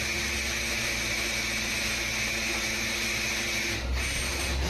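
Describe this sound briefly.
Borewell drilling rig running.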